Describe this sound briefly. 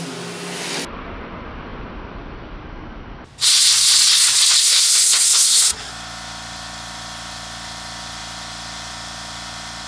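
Compressed-air blow gun blasting dust off the scooter's plastic drivetrain cover parts.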